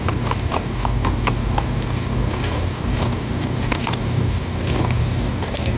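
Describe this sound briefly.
Dog licking and nibbling at its own paw while grooming: faint, irregular wet smacks and small clicks of teeth.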